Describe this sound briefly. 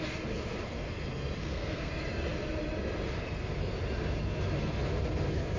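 Freight train of autorack cars rolling past at speed: a steady rumble of steel wheels on rail.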